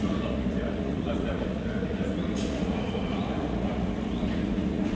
Funkhau Nalepastr., sound of a fridge, room ambience.
(SD702, Audio Technica BP4025)